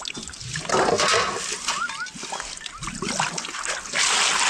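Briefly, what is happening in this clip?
Water trickling and splashing.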